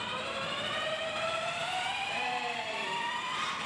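Electric motor and gearbox of a child's battery-powered ride-on toy car whining as it drives across the floor, the whine rising slowly in pitch and fading out near the end.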